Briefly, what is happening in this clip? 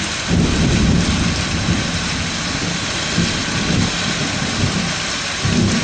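Steady rain hissing.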